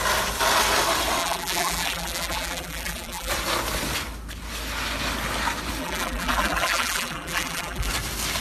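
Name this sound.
snow shovel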